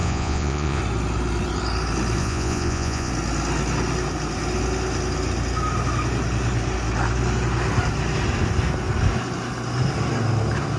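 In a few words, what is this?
diesel engine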